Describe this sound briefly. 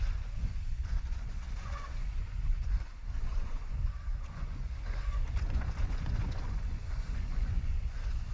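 Wind buffeting a GoPro's microphone as a mountain bike descends a wet, rough trail, with the bike rattling continuously over the ground.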